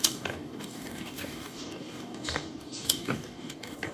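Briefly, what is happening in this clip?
A person eating tacos, chewing with irregular crisp crunches and bites.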